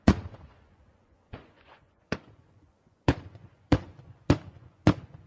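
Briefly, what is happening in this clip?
Daytime aerial fireworks shells bursting overhead.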